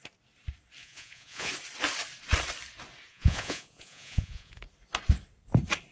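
Komodo dragon walking on sandy ground with dry grass: soft scraping and scuffing of its clawed feet with low footfalls, then a few short sharp taps and knocks about four and a half to five and a half seconds in.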